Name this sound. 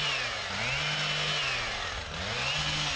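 hedge trimmer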